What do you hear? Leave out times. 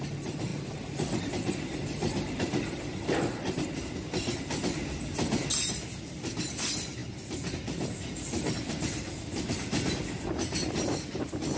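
Container freight train's flat wagons rolling past at close range: a steady rumble of wheels on rail, with repeated clacks and clatter.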